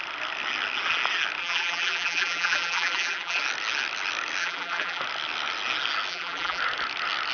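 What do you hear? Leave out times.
Spinning reel being cranked while a hooked trout is played on an ultralight rod.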